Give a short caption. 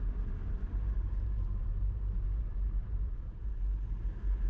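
Mahindra Bolero 4x4 pickup's diesel engine and tyres running steadily while driving, a heavy low rumble.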